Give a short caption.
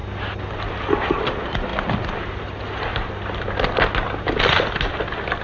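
A man's footsteps on a wooden floor and the handling of a leather gun belt and holster.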